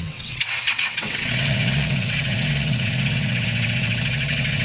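Toyota 3L 2.8-litre four-cylinder diesel, just retimed with a new belt and rebuilt injection pump, firing with a few sharp knocks and catching about one and a half seconds in. It is revved up and down twice, then settles into a steady idle.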